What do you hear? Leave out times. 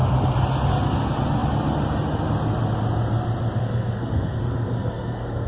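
Diesel engine of a Freightliner prime mover hauling an oversize-load flat-top trailer, pulling away and accelerating past.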